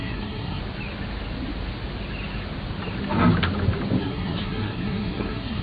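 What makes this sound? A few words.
bird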